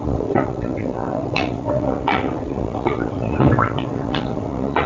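Wet squelches and small irregular pops and clicks from thick tomato gravy with rice in an electric cooker pot, over a steady low hum.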